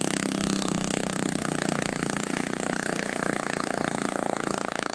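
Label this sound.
minibike engine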